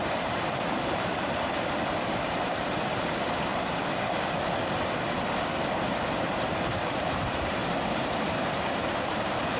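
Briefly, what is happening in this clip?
Muddy floodwater rushing fast over stones and brush in a rain-swollen wadi: a steady, dense rushing noise of turbulent water.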